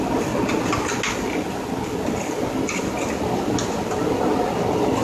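Scattered light clicks and taps over faint room noise, about six in all, the loudest about a second in: small parts of a ring light and tripod stand being handled and fitted together.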